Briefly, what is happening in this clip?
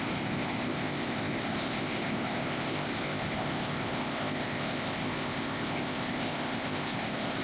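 Steady rushing and churning of the fast, silt-laden Panjkora River, an even unbroken wash of water noise.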